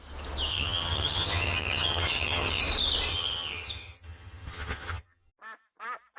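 Small birds chirping and singing over a steady outdoor background with a low hum, which stops about four seconds in. After a short burst of noise, a duck starts quacking: three short quacks near the end.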